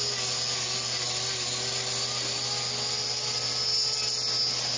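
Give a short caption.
Angle grinder with a hoof-trimming disc running against a cow's hoof, its whine wavering a little under load.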